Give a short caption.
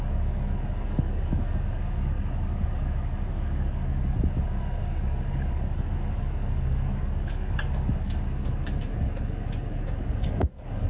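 1994 Honda Acty mini truck's small three-cylinder engine, heard from inside the cab.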